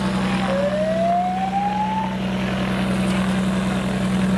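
An engine running steadily at idle, a constant low hum with a fast even pulse, with a brief rising whine about a second in.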